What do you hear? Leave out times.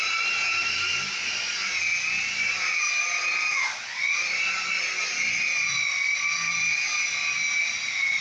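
The motor of a corded handheld electric power tool whining steadily as it is worked against a burnt-cement wall finish.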